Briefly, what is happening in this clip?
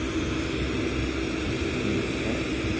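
Glassblowing bench torch flame and studio fan running: a steady, even roar with a low hum running through it.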